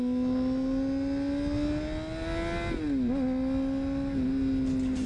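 Honda CBR600RR inline-four sport bike with an aftermarket Two Brothers exhaust, running at high revs on the move. Its pitch climbs slowly, dips and wobbles briefly about two and a half seconds in, then holds steady. Wind rumble on the helmet-mounted microphone sits beneath it.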